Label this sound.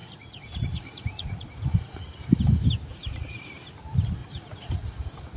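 birds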